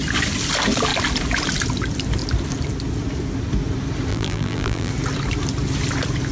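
Shallow marsh water splashing and dripping with crackly rustling of wet grass as a speared fish is lifted out and carried off wading, busiest about half a second in and then scattered light splashes and rustles.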